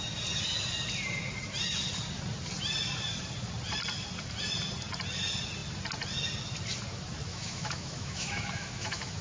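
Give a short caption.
Short, high-pitched animal calls, some falling in pitch, repeat throughout over a steady high hiss.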